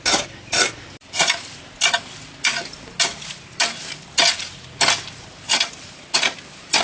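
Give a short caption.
Short, sharp scraping or striking strokes, repeated by hand.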